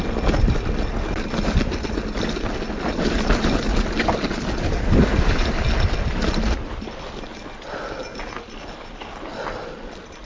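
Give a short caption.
Giant Trance Advanced Pro 29 mountain bike rattling and clattering over a rough dirt trail, tyres crunching on rock and gravel, with wind buffeting the microphone.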